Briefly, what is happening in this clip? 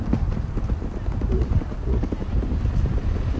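Rolling suitcase wheels clattering over cobblestone paving in a dense run of irregular clicks, with wind rumbling on the microphone.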